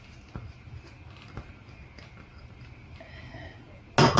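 A mostly quiet stretch with a few faint light ticks, then three sharp knocks in quick succession near the end.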